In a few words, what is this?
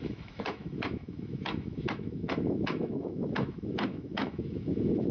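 canoe frame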